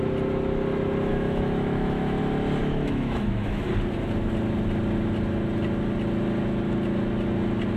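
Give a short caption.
Goggomobil's small air-cooled two-stroke twin-cylinder engine running under way, heard from inside the cabin.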